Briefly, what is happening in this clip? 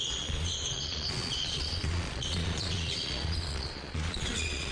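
Basketball being dribbled on a wooden gym floor, with sneakers squeaking in many short high chirps and players' voices calling out.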